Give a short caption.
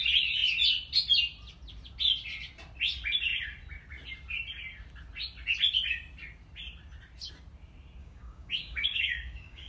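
Caged red-whiskered bulbuls singing and calling.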